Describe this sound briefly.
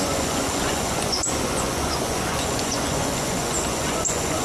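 Evening insect chorus in marsh grass, a steady high calling.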